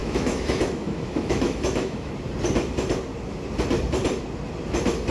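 Taiwan Railways EMU3000 electric express train passing at speed: a steady rumble and rush of the passing carriages, with clusters of wheel clicks over the rail joints about once a second.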